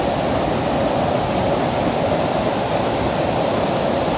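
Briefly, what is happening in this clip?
White water of a mountain stream rushing down a rocky waterfall.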